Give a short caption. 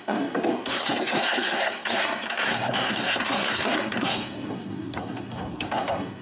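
Torx T10 screwdriver turning out the screws from the back of a TiVo's metal case.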